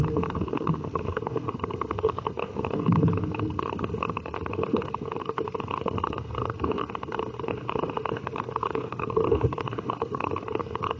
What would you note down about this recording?
Ice formation recorded a contact mic with a drill bit attachment.